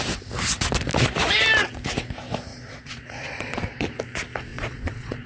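Domestic tabby cat giving one short meow about one and a half seconds in, among rustling and knocks as the cat brushes right up against the phone.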